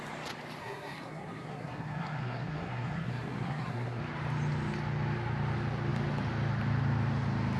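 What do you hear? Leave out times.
2018 Triumph Bonneville T100's 900 cc parallel-twin engine idling steadily.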